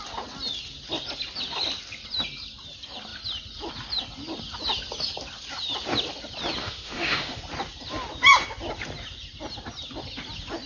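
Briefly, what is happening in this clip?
Free-range chickens clucking around a farmyard, with a constant high chirping in the background and an occasional sharp click.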